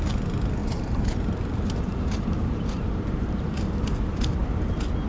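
Steady loud low rumble of wind buffeting the microphone by the sea, with light irregular clicks over it about twice a second.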